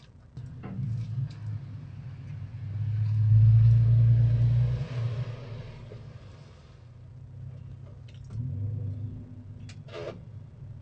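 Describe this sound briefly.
A car drives past outside.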